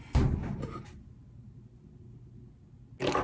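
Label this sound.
whipped cream can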